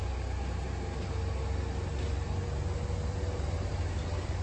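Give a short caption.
Volvo B7TL double-decker bus's rear-mounted six-cylinder diesel engine heard from inside the bus.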